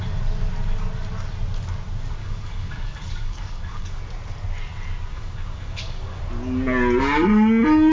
Bunny Valley, Lithuania, deer fence
Small omnis and contact mic on a fence quarding deers
October 2018